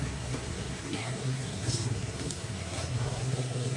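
Background noise of a small street-front eatery: a steady low hum with faint scattered voices and a few brief clicks.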